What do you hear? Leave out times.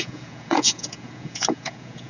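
Trading cards being handled and flipped one after another.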